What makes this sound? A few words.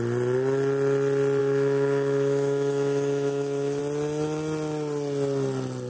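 fire pump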